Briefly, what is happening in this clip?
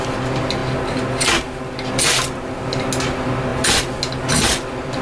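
Ferro rod struck again and again with a steel striker to throw sparks.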